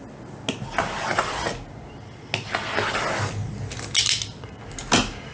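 Shrink-wrapped cardboard trading-card boxes scraping and rustling against each other as one is pulled from a stack, with a few sharp taps in the second half.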